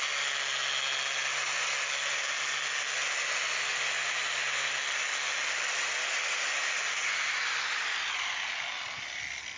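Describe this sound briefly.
Angle grinder fitted with a foam-backed sanding disc, running steadily as it sands jackfruit (langka) wood, with a steady motor whine over the rasp of the disc.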